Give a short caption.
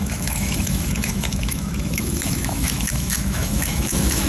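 Smooth-coated otter eating fish, with many sharp crunching and clicking chewing sounds, over water sloshing in a metal basin of small fish.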